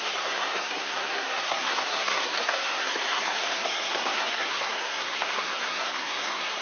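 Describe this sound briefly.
A small mountain stream running and splashing down a steep rock face, steady throughout.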